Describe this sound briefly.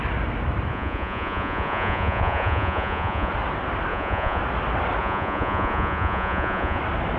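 Jet airliner engines.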